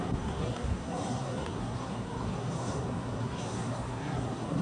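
Steady outdoor background noise with a few faint, short, high bird chirps, and soft thumps from hands pressing clay on the board near the start and again near the end.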